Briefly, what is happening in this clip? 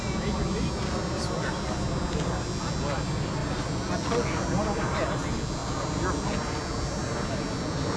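Indistinct voices of players talking and calling out across a softball field, over a steady low rumble.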